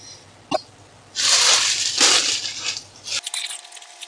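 A plastic courier mailer bag rustling and crinkling as it is handled, about one and a half seconds in, after a single sharp click.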